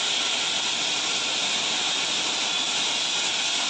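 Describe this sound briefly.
Tipper truck running with a loud, steady hissing rush as its body tips up to dump gravel.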